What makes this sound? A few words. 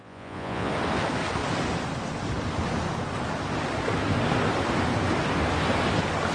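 waves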